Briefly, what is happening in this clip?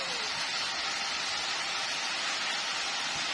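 Steady, even hiss that holds the same level throughout.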